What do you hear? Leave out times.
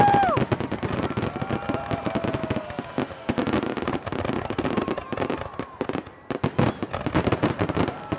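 Aerial fireworks shells bursting in rapid succession, with dense bangs and crackling throughout.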